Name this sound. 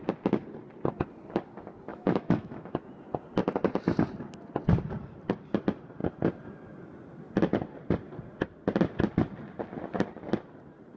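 fireworks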